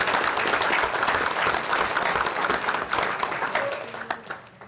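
Audience applauding at the end of a speech, a loud, dense patter of many hands that cuts off suddenly near the end.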